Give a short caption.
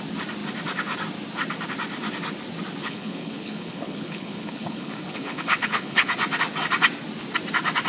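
Pen scratching across paper in short bursts of quick drawing strokes.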